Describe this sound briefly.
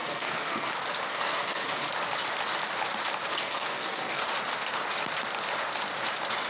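Torrential downpour falling on gravel stones, a dense steady hiss of drops striking stone.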